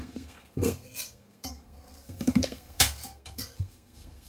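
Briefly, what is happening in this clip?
Intermittent close-up handling sounds of crepe-making on a griddle: sharp taps and knocks of utensils, short bursts of rustling and scraping, with quiet gaps between.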